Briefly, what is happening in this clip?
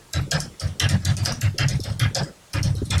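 Typing on a computer keyboard.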